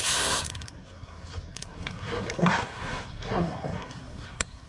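A nylon zip tie is pulled tight through its ratchet with a short rasp in the first second. Then a dog growls twice in the middle, and a sharp snip comes near the end as side cutters trim the tie's tail.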